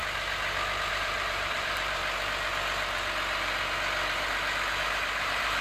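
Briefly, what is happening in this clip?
New Holland T6050 tractor engine running steadily as it pulls a plough.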